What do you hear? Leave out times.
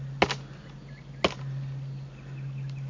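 Small axe chopping thin dry branches on the ground: about a dozen sharp, irregularly spaced chops.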